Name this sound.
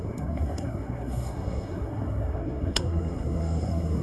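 vehicle engine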